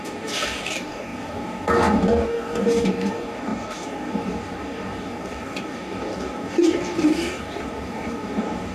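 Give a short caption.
A few scattered knocks and clinks of kitchen utensils over quiet room tone.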